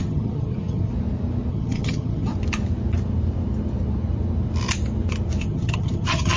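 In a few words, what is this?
water sprayer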